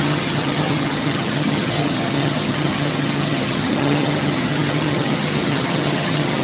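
Flattening rolling mill running: a steady machine hum with a faint low tone, even throughout, with no knocks or strikes.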